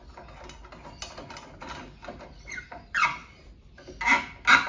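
Screwdriver driving the screw of a Briggs & Stratton Sprint 375 lawnmower engine's air filter cover home: a run of small clicks and rasps, with a few louder squeaks and clicks in the last couple of seconds as the screw tightens.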